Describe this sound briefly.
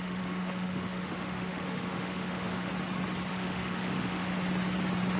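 A steady hiss-like rushing noise over a low, steady hum, growing gradually louder.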